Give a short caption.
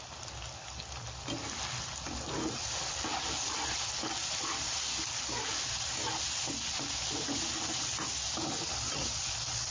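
Sliced onions sizzling in hot oil in a wok, stirred with a flat spatula that scrapes and clicks against the pan.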